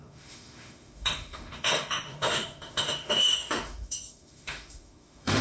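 Glassware and metal utensils clinking and clattering as an iced tea glass is fetched, with one glass ringing briefly. A single loud knock comes near the end.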